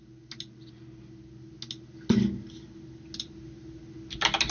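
Scattered light clicks of a computer mouse, then a quick run of keyboard keystrokes near the end, with one soft thump about halfway through.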